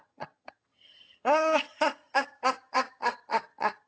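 A cackling villain's laugh for the Joker: short breathy snickers, then about a second and a half in a loud, pitched "ha-ha-ha" at about three a second.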